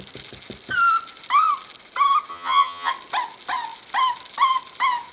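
A seven-week-old puppy whimpering in a series of short, high-pitched whines, about two a second, starting about half a second in, as it hesitates at the top of a flight of stairs it is trying to go down.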